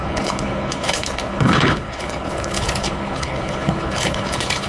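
Scissors cutting open a foil booster pack wrapper: scattered crinkles and clicks of the foil, with one louder crinkling cut about one and a half seconds in and a few more crinkles near the end.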